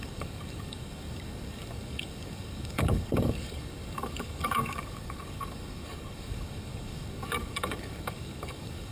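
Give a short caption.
Kayak being handled on the water.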